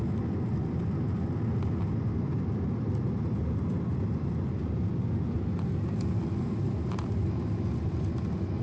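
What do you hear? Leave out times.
Steady, low-pitched cabin noise of a jet airliner climbing after take-off: engine and airflow rumble heard through the window seat.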